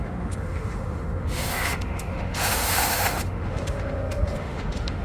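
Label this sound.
noodle slurping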